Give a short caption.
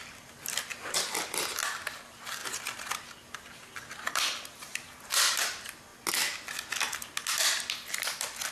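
Plastic packaging of a diecast toy car being bent, crinkled and torn open by hand: irregular sharp crackles and snaps in several bouts, with quieter rustling between.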